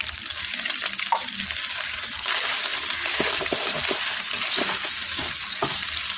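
Sliced onions and beef pieces sizzling in hot oil in a metal pot, stirred with a wooden spoon that scrapes and knocks against the pot. The sizzle grows louder a little over halfway in.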